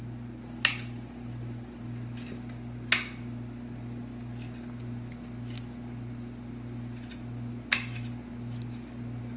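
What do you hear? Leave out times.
Table knife clinking against a ceramic plate while cutting a meatball into pieces.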